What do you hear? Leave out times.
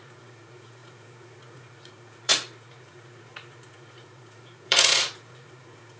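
Small metal screws and side-mount parts from a hard drive clinking as they are set down on a desk.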